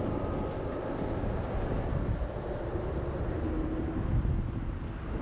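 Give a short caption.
Car driving slowly through a roundabout: steady engine and tyre road noise.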